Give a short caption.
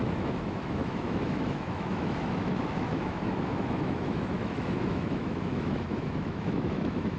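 Steady road noise from a car driving at a constant pace: a low, even rumble of tyres and wind, with no change through the stretch.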